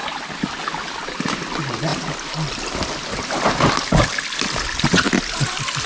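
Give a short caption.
Creek water trickling over rocks.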